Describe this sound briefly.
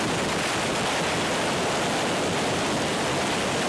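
Loud wind noise on a skydiving camera's microphone in freefall, a steady rushing haze.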